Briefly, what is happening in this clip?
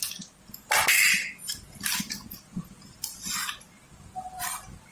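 Hands working insulated copper wires onto the socket terminals of a plastic extension board: scattered clicks, taps and rustles of wire and plastic.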